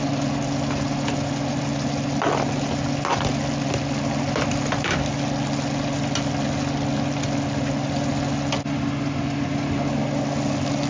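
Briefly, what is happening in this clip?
A covered pot of pork and vegetable stew simmering with a steady sizzle over a low hum.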